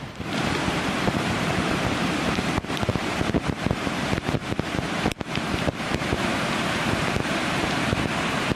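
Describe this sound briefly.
Muddy floodwater rushing over rocks: a steady rushing noise with frequent sharp crackles throughout.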